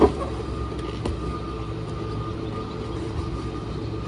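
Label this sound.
machine hum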